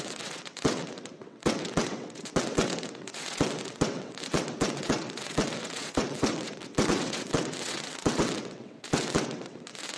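Worlds Toughest Fireworks 'Shocking!' multi-shot firework cake firing: sharp bangs in quick succession, about three a second, with a steady hiss of noise between them. The barrage stops near the end.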